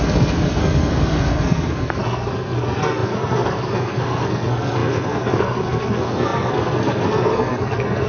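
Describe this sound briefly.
American gas clothes dryer running with its gas burner lit and burning in the combustion tube: steady machine noise from the motor and blower, with a low hum.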